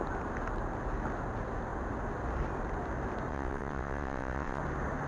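Steady roadside traffic noise: an even, unbroken rush with no distinct events.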